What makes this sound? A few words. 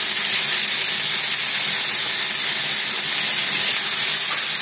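frying food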